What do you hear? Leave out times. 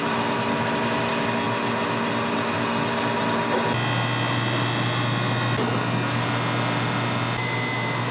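Steady mechanical hum of an indoor hydroponic vertical farm's circulation fans and equipment, with several held tones.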